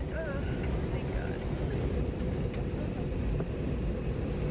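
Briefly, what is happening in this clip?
Steady hum of an airliner cabin.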